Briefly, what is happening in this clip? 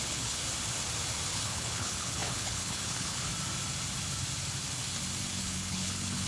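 A mookata grill-and-broth pan hissing and sizzling steadily as pork slices cook on its hot dome.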